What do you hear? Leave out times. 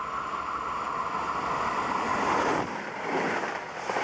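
Electric passenger train approaching fast with a steady whine and rising rush of wheel noise.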